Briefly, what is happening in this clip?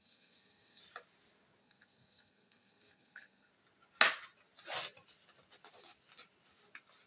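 Paper and thin card rustling and sliding as an envelope and printed cards are handled and drawn out of a cardboard box, with scattered small scrapes and taps.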